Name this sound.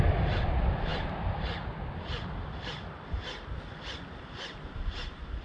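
fishing reel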